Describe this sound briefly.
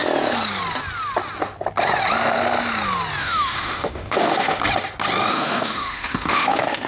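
Electric drill-driver with a long, thin screwdriver bit backing screws out of a plastic appliance base.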